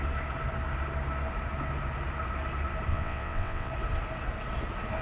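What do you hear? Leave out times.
Road noise heard from inside a moving car in a motorway tunnel.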